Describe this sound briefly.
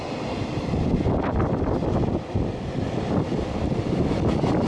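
Electric train moving off.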